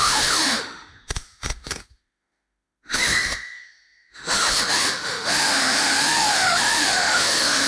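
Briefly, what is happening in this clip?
Brushless motors and ducted propellers of a GEPRC Cinelog 35 cinewhoop whining, the pitch wavering up and down with throttle.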